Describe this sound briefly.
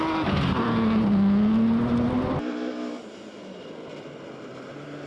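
Historic rally cars, Mk1 and Mk2 Ford Escorts among them, driven hard one after another on a loose gravel stage. The engines rev up and down through the gears as each car slides past, with gravel spraying from the tyres.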